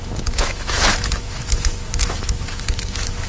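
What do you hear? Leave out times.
Wood fire crackling, with irregular sharp pops and snaps from the burning logs over a faint steady hum.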